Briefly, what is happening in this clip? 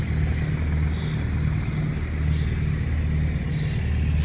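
Low, steady engine rumble from a running motor nearby.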